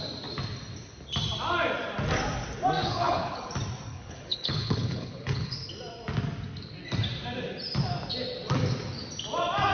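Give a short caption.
Basketball bouncing on an indoor court floor during play, with voices calling out among the players.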